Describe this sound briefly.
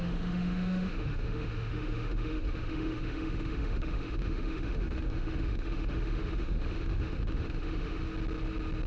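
Kawasaki Ninja ZX-6R's inline-four engine idling.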